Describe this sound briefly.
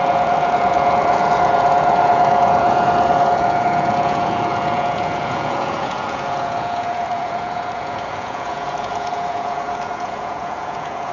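O-gauge model train of MTH Rio Grande diesel locomotives and passenger cars running past, the locomotives' onboard sound system playing a steady diesel engine sound over the hum of the motors and wheels on the track.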